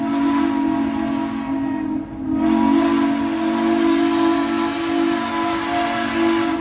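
Steam whistle of a Shay geared logging locomotive blowing long, loud blasts that sound several notes at once over a hiss of escaping steam, with a short break about two seconds in before it sounds again.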